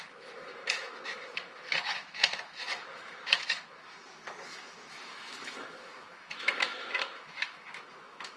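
Magazine tube cap of a pump-action shotgun being screwed on by hand: irregular small clicks and scraping of the threads and parts, in short clusters every second or so.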